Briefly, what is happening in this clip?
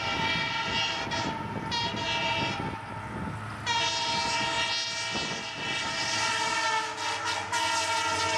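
Diesel locomotive horn of a WDP4 blowing long and loud as the express runs through at about 105 km/h.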